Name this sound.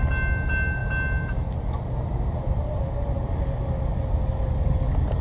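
crossing bell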